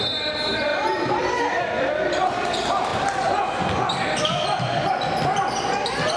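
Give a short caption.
Basketball being dribbled on a hardwood gym floor during a game, with players' and spectators' voices calling out, all echoing in a large gymnasium.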